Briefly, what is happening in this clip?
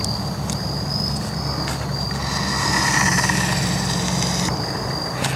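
Crickets trilling steadily in a single high-pitched tone, faint, with a few sharp ticks scattered through it.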